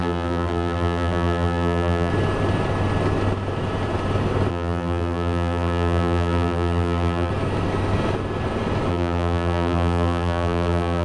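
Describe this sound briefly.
Helicopter cabin noise in flight.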